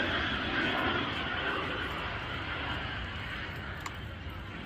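Jet aircraft passing over during an airshow display: a loud rushing jet-engine noise that fades steadily as the jets fly away.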